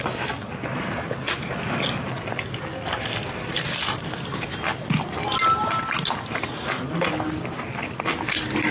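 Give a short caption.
Close-up eating sounds: chewing and lip-smacking as rice and chicken curry are eaten by hand, with many short, irregular clicks of fingers and food against steel plates.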